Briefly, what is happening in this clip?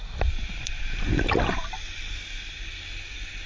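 Muffled water sound recorded underwater: a low gurgling rumble with a few sudden sharp knocks, as a spearfisher rises with a speared fish.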